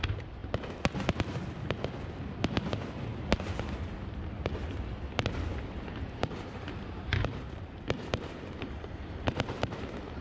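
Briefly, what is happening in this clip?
Aerial fireworks bursting.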